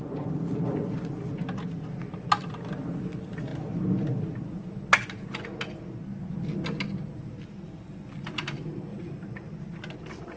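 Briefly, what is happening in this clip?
Aluminium folding multi-purpose ladder being unfolded and stood up as an A-frame: a handful of sharp metal clicks and clanks from its joints and rails.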